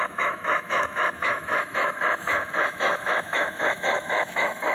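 Steam locomotive exhaust chuffs from the sound of a model BR 50 steam locomotive, a steady even beat of about four chuffs a second, with a faint steady whine underneath.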